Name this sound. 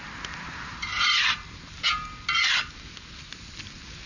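stirring pot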